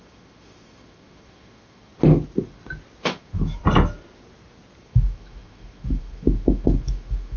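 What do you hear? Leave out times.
Knocks and clinks against a glass bowl.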